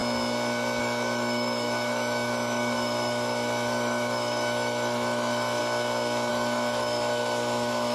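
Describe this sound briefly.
Bosch Compact Kitchen Machine stand mixer's motor whining steadily as it beats flour into chocolate cake batter.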